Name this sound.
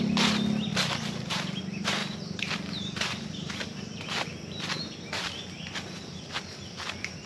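footsteps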